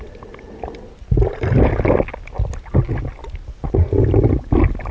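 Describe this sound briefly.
Water sloshing, gurgling and splashing against a waterproof underwater camera as it bobs at the surface and dips in and out of the water, with sharp knocks and clicks.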